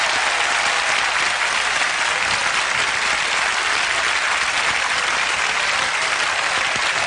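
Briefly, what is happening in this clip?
A very large crowd applauding, a dense steady clapping that holds without letting up.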